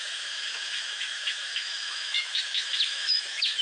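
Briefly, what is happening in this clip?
Cicadas droning steadily, with birds chirping over them.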